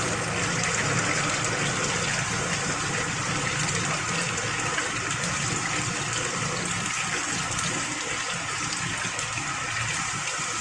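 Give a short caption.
Flour-battered chicken pieces sizzling and crackling in hot oil in a frying pan as more pieces are dropped in, over the steady hum of a kitchen range-hood extractor fan.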